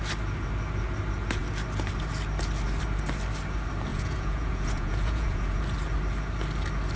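Baseball trading cards being handled and flipped through by hand: irregular light clicks and soft rustling of card stock, over a low steady hum.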